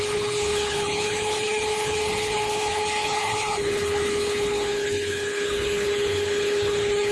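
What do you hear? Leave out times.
Krisbow portable car vacuum cleaner running steadily, its small motor giving a constant high whine as the nozzle sucks up dust from the floor carpet.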